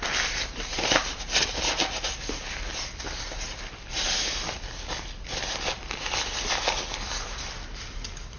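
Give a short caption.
Paper napkin rustling and crinkling as it is unfolded and wiped across the mouth, in several soft spells.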